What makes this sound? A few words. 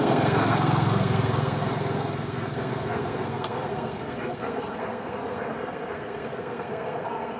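vehicle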